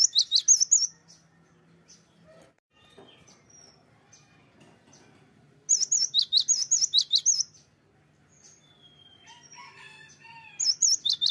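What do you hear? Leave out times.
Cinereous tit (gelatik batu) singing.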